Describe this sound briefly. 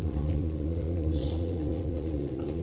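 A thick stack of trading cards being thumbed through by hand: faint, soft flicks and slides of card against card, repeating irregularly over a steady low background hum.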